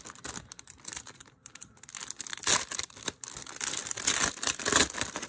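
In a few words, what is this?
plastic bag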